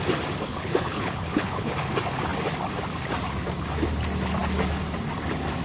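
Water and mud splashing as a water buffalo and a farmer wade through a flooded rice paddy, dragging a tilling implement through the mud. Irregular splashes come about every half second, thinning out in the second half.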